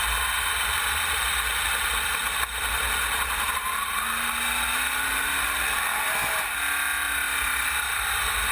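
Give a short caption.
Onboard sound of a wingless sprint car's V8 engine at racing speed on a dirt oval, its pitch rising and falling through the turns, under heavy wind buffeting on the GoPro's microphone.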